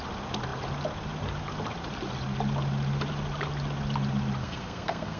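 Low, steady hum of a boat motor, growing stronger from about two to four seconds in, over water lapping against the hull, with a few small clicks.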